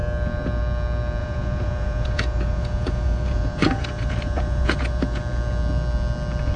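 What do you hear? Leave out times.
Steady electrical hum with many overtones, unchanging throughout, with a few sharp clicks and a short scrape from hands working the wiring inside a metal electrical disconnect box.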